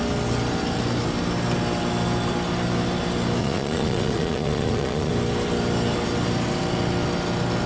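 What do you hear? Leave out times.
2019 Carrier Gemini heat pump outdoor unit running in heating mode: a steady compressor hum with its two top fans blowing air. The coil is heavily frozen over, which the owner puts down to low refrigerant charge and a 90-minute defrost interval.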